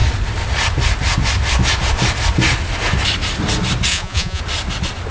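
Paper towel wiping a wet steel hammer head and the wooden bench in quick rubbing strokes, about four a second, with a few soft knocks in the middle.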